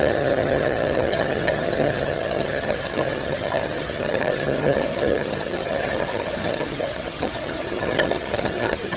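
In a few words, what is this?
elevator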